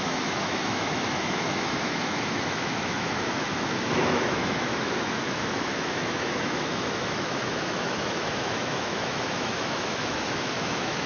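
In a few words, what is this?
waterfall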